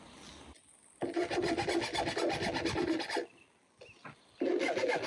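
Hand file scraping back and forth across the end of a wooden chair leg. It comes in two spells of rapid, even strokes with a short pause between them.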